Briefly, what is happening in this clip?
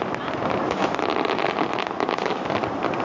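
Aerial fireworks display, many shells bursting in a dense, continuous run of bangs and crackles with no break.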